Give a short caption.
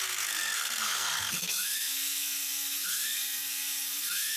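Compact mitre saw cutting pine frame trim, its motor whining up to speed and winding down in falling glides, several times over.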